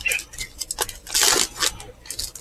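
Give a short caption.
A foil trading-card pack being torn open and its wrapper crinkled, in several rustling bursts with quieter handling of cards between.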